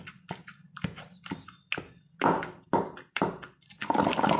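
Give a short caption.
Wooden pestle pounding tomato and green chilli chutney in a stone mortar: uneven, wet-sounding thuds with short pauses.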